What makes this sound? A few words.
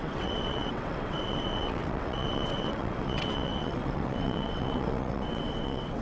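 cricket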